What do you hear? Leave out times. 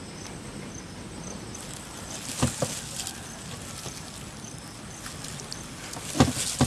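A knife trims the crusts off slices of white bread on a plastic cutting board.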